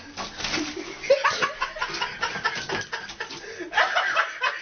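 People laughing in short, choppy bursts.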